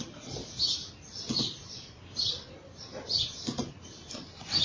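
A small bird chirping repeatedly, a short high chirp about every half second to a second, with a few sharp mouse clicks among them.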